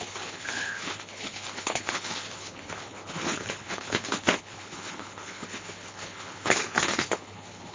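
Bubble wrap and plastic packaging crinkling and crackling irregularly as it is handled and unwrapped, loudest about six and a half seconds in.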